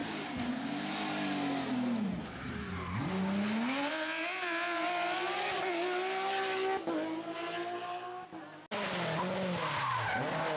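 Rally cars driven hard one after another, engines revving up and dropping sharply in pitch on downshifts and braking. The sound breaks off abruptly between cars.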